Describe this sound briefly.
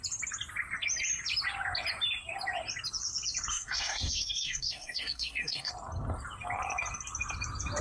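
Many wild birds chirping and calling together in quick, high trills.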